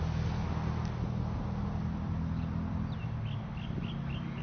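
A steady low engine hum from a nearby motor vehicle or machine, with a bird giving a quick run of about five short, high chirps a little after halfway through.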